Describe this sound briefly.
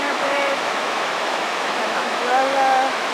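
Steady rushing of whitewater rapids on the McKenzie River.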